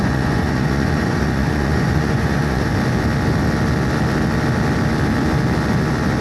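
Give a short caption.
Propeller aircraft engine running steadily in cruising flight, an even drone that holds the same pitch throughout.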